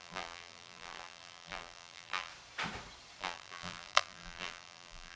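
A run of soft knocks and rustles, roughly two a second, with one sharp click a little after four seconds in.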